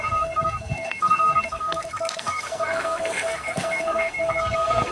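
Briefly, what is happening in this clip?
Several Morse code (CW) signals at different pitches keying at once, heard through a portable shortwave amateur radio transceiver's speaker: stations working an amateur radio contest.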